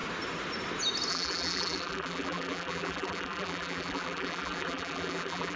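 Steady rushing of a forest river, with a small bird calling about half a second in: a few faint high notes, then a quick, high trill lasting about a second.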